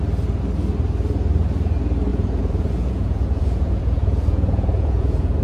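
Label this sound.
vehicle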